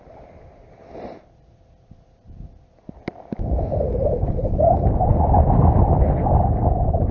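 Wind buffeting the camera's microphone, starting suddenly about three and a half seconds in as a loud rushing rumble with a wavering moan.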